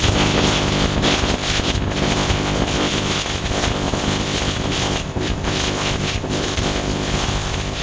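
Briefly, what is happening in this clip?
Strong wind buffeting an outdoor webcam's microphone: a loud, steady rushing noise, heaviest in the low end.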